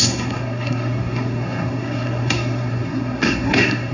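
Close-up eating sounds as thick ribbon noodles are taken off a fork: a few sharp wet smacks and clicks, two loud ones close together near the end, over a steady low hum.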